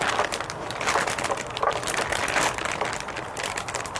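A plastic zip-top bag crinkling and crackling as it is handled and raw chicken breasts are tipped out of it into a glass dish.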